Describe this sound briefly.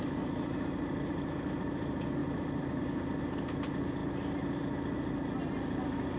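Mercedes-Benz Citaro G C2 articulated bus idling at a stop, its engine running with a steady hum.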